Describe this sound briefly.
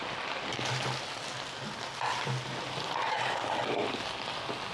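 Beef strips sizzling in a pan as chopped vegetables are tipped in and pushed around with a spatula: a steady sizzle with scattered clicks and scrapes.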